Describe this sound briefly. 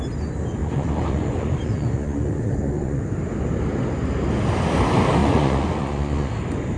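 Sea waves breaking and washing ashore.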